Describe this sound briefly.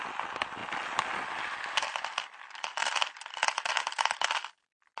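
Plastic bag of Friskies dry cat food crinkling and rustling as kibble is shaken out into a plastic bowl, with many small clicks of the pieces landing.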